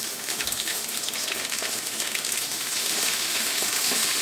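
Floured chicken wings frying in hot peanut oil in a deep fryer: a dense sizzle full of crackling pops as more wings are lowered in, growing a little louder toward the end.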